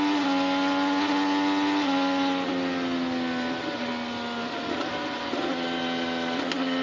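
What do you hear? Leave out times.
An IndyCar's Chevrolet 2.2-litre twin-turbo V6, heard from onboard, running flat out at near-constant high revs on an oval.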